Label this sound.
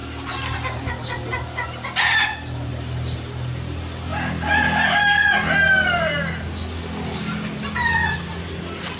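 rooster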